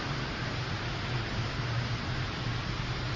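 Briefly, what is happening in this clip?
Corn puff snack production line running: the steady mechanical noise of machinery with a low hum.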